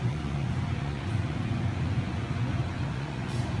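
A steady low rumble of room background noise, with no distinct knocks or impacts.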